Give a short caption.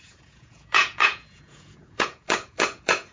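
Runs of sharp hammer taps driving the wedge pin into a wedged nail tenon joint, drawing two sections of the chair's rim together. There are several short groups of taps.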